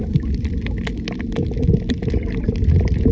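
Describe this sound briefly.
Muffled underwater water noise from a microphone held underwater.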